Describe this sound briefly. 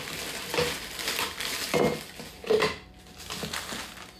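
Strawberry and banana pieces tipped from a zip-top bag into a plastic blender cup.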